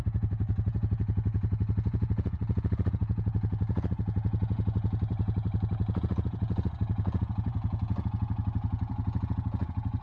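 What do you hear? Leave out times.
Muddy ATV's engine running steadily at low speed close by, a fast even putter, as the quad creeps forward.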